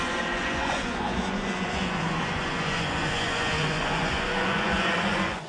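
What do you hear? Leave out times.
Several IAME X30 125 cc two-stroke kart engines racing, a high buzzing whine of overlapping pitches that waver as the karts brake and accelerate.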